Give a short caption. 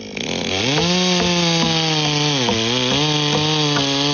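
Gas chainsaw revving to full throttle and cutting into a log, its pitch sagging slightly as the chain bites.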